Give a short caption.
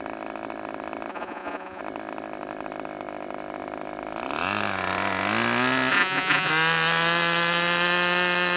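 OS 32F ABC two-stroke glow model engine on a test stand, running at full throttle on its first run.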